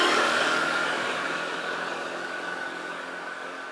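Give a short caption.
A car driving past.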